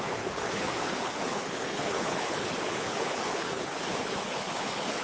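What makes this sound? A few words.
river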